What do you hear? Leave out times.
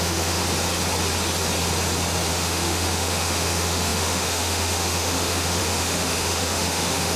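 Steady outdoor noise: an even hiss with a low, steady hum underneath.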